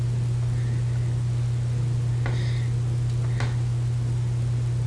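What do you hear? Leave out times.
Steady low hum throughout, with sparse small clicks and faint scratches from small hand tools working on a harmonica's reeds and reed plate.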